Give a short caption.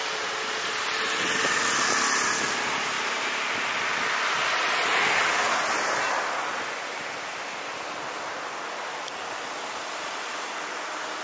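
Road traffic passing on an open road.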